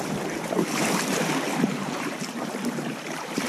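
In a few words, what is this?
river water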